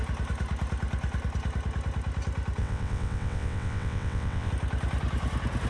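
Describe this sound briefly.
Công nông farm truck's single-cylinder diesel engine chugging with a rapid, even firing beat as it hauls a full load of soil over rough ploughed ground.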